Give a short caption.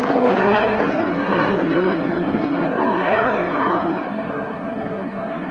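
Two J79 turbojet engines of an F-4EJ Kai Phantom II at takeoff power as the jet lifts off and climbs away.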